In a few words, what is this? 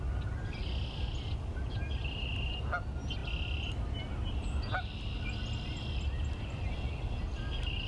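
goose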